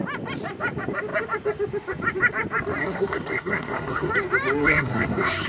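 Spotted hyenas giggling: fast, continuous runs of short, high, rising-and-falling notes, growing louder toward the end. This is the excited, nervous 'laugh' hyenas give when mobbing or facing off with lions.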